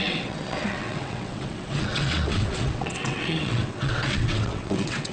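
Knife cutting a raw green mango by hand, soft scraping and rubbing sounds in a few short bursts.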